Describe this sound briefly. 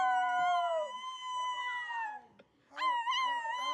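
Several people howling together like wolves, high and low voices at once, each holding long howls.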